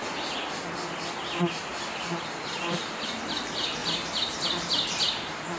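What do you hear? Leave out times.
Pileated woodpecker nestlings giving short, buzzy, insect-like begging calls from the nest hole as the adult feeds them.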